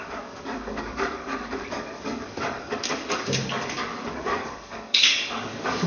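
Explosives detection dog panting and sniffing in quick short strokes as it searches. A brief, louder scuffing noise comes about five seconds in.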